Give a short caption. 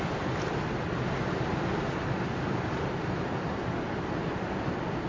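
Steady road and engine noise of a car driving at highway speed, heard from inside the cabin.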